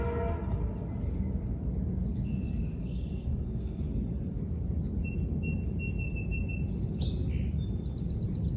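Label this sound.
train horn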